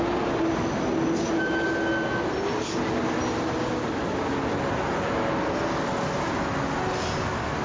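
Steady rushing road and traffic noise heard from a bicycle being ridden along a city street, with a faint hum that rises slightly in pitch about two seconds in.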